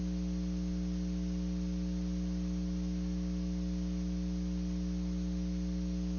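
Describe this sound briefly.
Steady electrical mains hum with its overtones over faint hiss, unchanging throughout.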